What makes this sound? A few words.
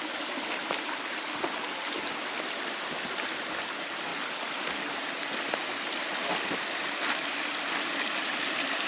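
stream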